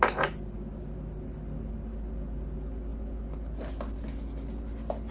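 Small handling clicks and taps from a hand at a desk: a sharp cluster of clicks about a third of half a second in, then a few fainter ticks around three and a half and four and a half seconds in, over a low steady hum.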